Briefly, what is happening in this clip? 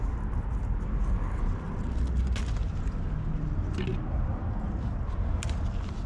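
Hand-picking apples into a white plastic colander: a few sharp knocks and clicks.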